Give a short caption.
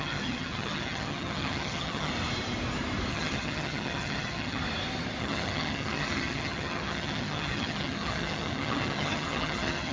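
Intermodal freight train's double-stack container cars and trailer-carrying flatcars rolling past, steel wheels rumbling and clattering over the rails at a steady level.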